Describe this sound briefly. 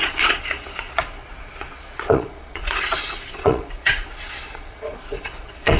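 Wooden rolling pin rolling out rye bread dough on a wooden butcher-block board, with several sharp knocks of the pin and hands against the wood between quieter rolling and rustling.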